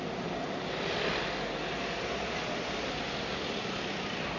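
Steady rushing noise of a city bike ride: wind and passing traffic, swelling slightly about a second in.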